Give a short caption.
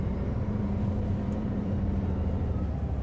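A fishing boat's diesel engine running with a steady low drone, heard from inside the wheelhouse.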